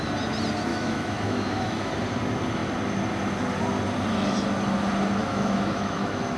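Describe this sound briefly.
Engine of a Friendship water-taxi boat running steadily, a low hum.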